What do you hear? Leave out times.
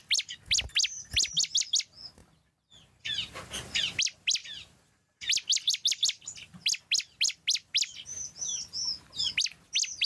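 Bar-winged prinia (ciblek) singing loudly.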